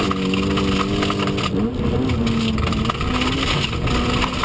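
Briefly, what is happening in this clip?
Historic Mini Cooper S rally car's engine, heard from inside the cabin, running flat out on a gravel stage. It holds a high, steady pitch for long stretches, broken several times by quick drops and recoveries at lifts and gear changes. Steady gravel and tyre noise runs underneath.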